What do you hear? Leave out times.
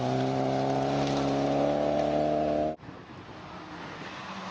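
Rally car engines revving hard.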